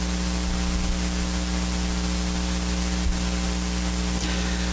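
Steady electrical mains hum, a low buzz with evenly spaced overtones, with a single soft low thump a little past the middle.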